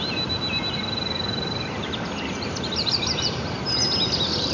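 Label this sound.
songbird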